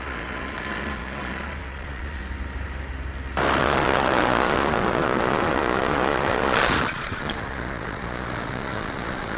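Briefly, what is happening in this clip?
Model plane's motor and propeller buzzing steadily, heard through an onboard camera's microphone, with the pitch shifting a few times as the throttle changes.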